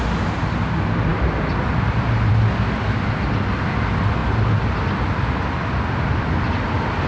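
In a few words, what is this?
traffic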